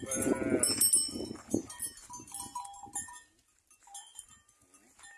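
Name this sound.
calf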